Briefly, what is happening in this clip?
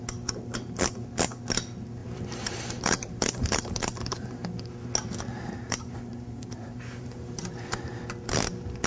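Ratchet wrench clicking in short, irregular runs as the manifold bolts are run down before torquing, with a few metallic ticks of the tool on the steel assembly.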